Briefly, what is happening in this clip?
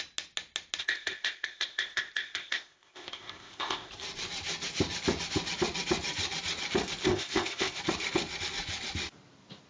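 Rubbing strokes worked over forged steel by hand.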